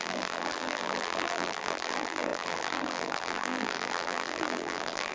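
A room full of people applauding, a dense run of clapping with a few voices calling out over it; the applause dies away near the end.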